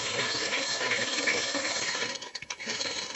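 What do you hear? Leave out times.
Black domestic straight-stitch sewing machine running, stitching along the chalk-marked neckline of a blouse.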